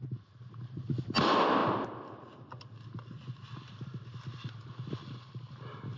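A single hunting-rifle shot about a second in, taken at a running red deer stag, with a short echo trailing off. Light irregular rustling and footfalls in the undergrowth go on around it.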